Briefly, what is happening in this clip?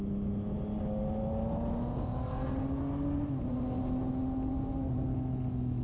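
Yamaha MT-09 three-cylinder engine through an aftermarket Austin Racing exhaust, ridden in traffic.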